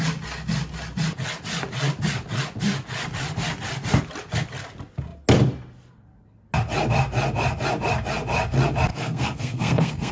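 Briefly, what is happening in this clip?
Handsaw cutting through a wooden block in rapid back-and-forth strokes.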